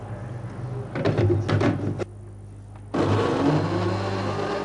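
A few short knocks of handling, then an electric kitchen blender switches on suddenly about three seconds in and runs steadily with a low hum, blending a jar of chopped tomatoes, red pepper and onion.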